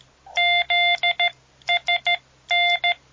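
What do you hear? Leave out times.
Morse code from a Xiegu X-6100 transceiver's speaker, a single pitched tone keyed in dots and dashes.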